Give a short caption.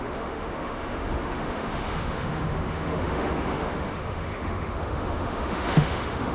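Mediterranean sea waves washing against shoreline rocks, with wind on the microphone.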